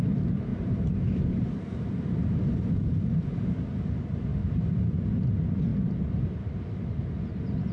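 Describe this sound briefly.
Wind buffeting the microphone.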